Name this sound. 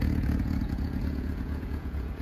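motorcycle engine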